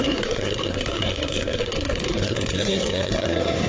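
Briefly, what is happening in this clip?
Yamaha RX-King's two-stroke single-cylinder engine running under way, heard from on board the bike.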